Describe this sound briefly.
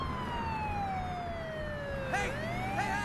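Ambulance siren wailing in long, slow sweeps.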